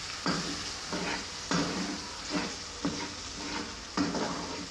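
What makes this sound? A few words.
frying pan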